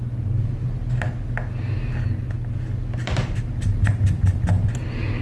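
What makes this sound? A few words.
phone repair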